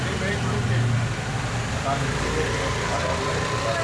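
Low, steady motor-vehicle engine rumble, strongest about a second in, under faint talk.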